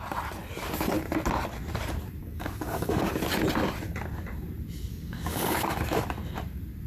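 Cardboard knife box being handled and turned over on a wooden table: scattered light taps, knocks and rustles of the box, the sharpest about five and a half seconds in.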